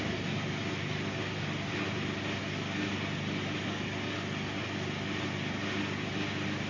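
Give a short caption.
A steady low machine hum with a constant pitch, no strokes or changes.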